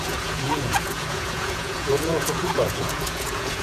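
A few short, soft clucks from hens, with light clicks from pecking and scratching in gravel.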